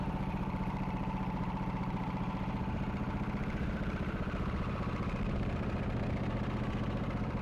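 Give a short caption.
The replacement MTD engine on a 36-inch Scag walk-behind mower, running steadily and loud enough to drown out speech.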